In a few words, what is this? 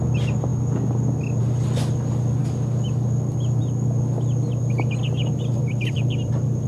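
chick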